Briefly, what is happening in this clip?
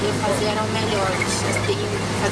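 Steady low hum inside a Boeing 777-200 airliner cabin as the plane taxis after landing, with indistinct passenger chatter underneath.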